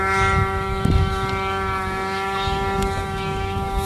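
A radio-controlled ultralight model plane's motor and propeller in flight, giving a steady high-pitched drone. A couple of dull low knocks come about a second in.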